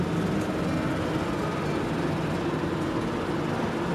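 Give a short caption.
A minibus in motion, heard from inside the cabin: the engine running with a low wavering hum, under steady road and wind noise through the open side windows.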